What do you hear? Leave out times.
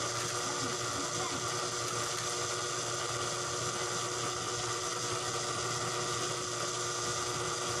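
Steady electrical hum made of several fixed pitches, with a few soft isolated clicks from a 3x3 speedcube being turned.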